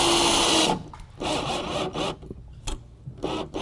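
Cordless drill/driver running steadily as it drives a screw into the underside of the desk, stopping about a second in. A few shorter, quieter noises follow.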